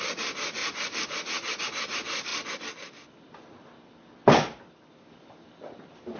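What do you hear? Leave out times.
Hand-rubbing an abrasive over a walnut patch on a wooden chair leg to fair it in. Scattered short strokes come first.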